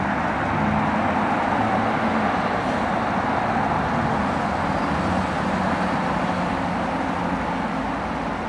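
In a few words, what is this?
background noise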